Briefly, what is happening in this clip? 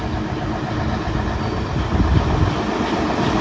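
A heavy truck and a coach bus approaching along the road, their diesel engines running steadily and growing louder as they draw near.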